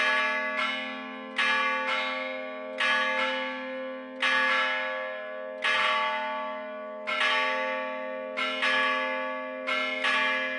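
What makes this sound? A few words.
church bell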